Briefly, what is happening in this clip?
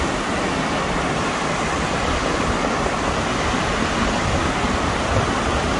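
Mountain stream rushing over boulders.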